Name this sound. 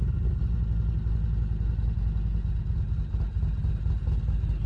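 motorcycle engine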